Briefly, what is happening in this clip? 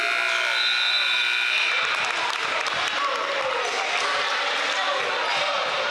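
Live indoor basketball game sound: a basketball dribbled on a hardwood gym floor, sneakers squeaking, and players and spectators shouting in the echoing gym.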